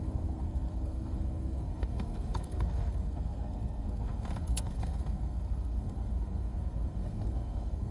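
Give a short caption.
Steady low rumble of a moving car, road and engine noise heard from inside the cabin.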